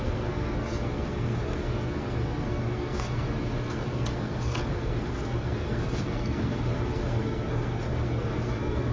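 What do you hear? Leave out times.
Fabric scissors snipping through knit t-shirt fabric: short, sharp snips at an irregular pace, over a steady low hum.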